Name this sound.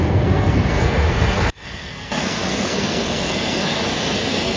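jet engine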